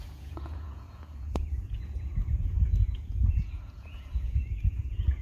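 Birds chirping in the trees: a run of short, high calls in the second half, over a gusty low rumble, with one sharp click about a second in.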